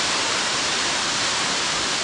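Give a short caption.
Heavy rain falling: a steady, unbroken hiss with no single drops or knocks standing out.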